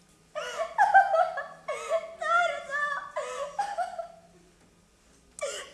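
A woman's high, wavering voice for about four seconds, sliding up and down in pitch, then two short gasping breaths near the end.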